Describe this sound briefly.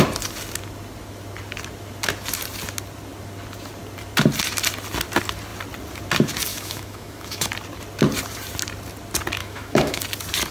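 Thin plastic craft stencils and their packaging being flipped through by hand: irregular crinkling and rustling with scattered sharp plastic snaps and clicks.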